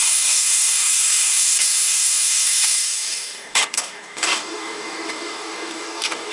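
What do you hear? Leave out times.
Stainless-steel square tubing being worked on a steel welding table.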